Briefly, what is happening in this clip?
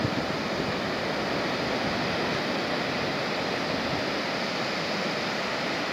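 Surf breaking and washing up a sandy beach in a steady rush, with some wind on the microphone.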